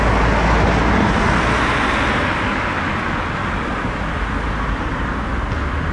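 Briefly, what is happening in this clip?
A road vehicle passing by.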